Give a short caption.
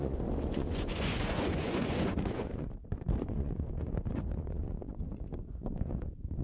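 Strong wind buffeting the camera microphone.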